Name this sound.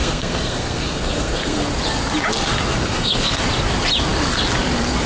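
outdoor ambience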